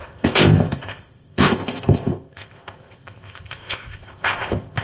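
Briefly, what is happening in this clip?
Plastic and metal cookie cutters clattering against each other and the cardboard box as they are rummaged through by hand, in a few separate bursts of clatter.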